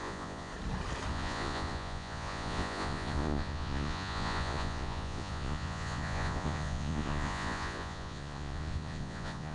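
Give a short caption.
Wind buffeting the microphone over small waves on open water, a dense rumbling noise.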